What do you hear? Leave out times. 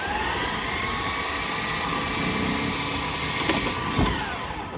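Sony SLV-N51 VHS VCR rewinding a tape.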